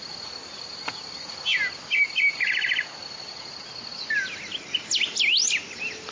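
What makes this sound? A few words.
sparrow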